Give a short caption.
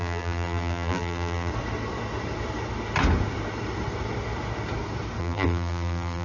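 1937 Plymouth's 201 cubic-inch flathead six idling steadily.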